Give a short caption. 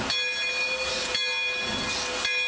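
Pere Marquette 1225, a 2-8-4 Berkshire steam locomotive, working its train past at close range.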